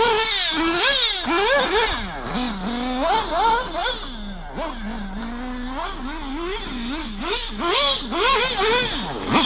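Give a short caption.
Nitro RC buggy's FX engine revving hard and falling off again and again as the buggy accelerates and slows, its high-pitched note rising and falling.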